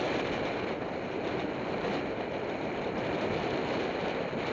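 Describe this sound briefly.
Wind rushing over the camera microphone, with a snowboard sliding and carving on groomed snow.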